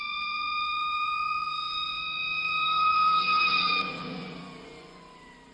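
Fire-engine siren wailing: one slow rising tone that peaks about three and a half seconds in, then falls in pitch and fades away, over a steady lower hum.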